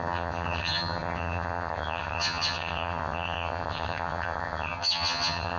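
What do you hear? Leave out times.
Songbirds chirping and singing over a steady background hiss.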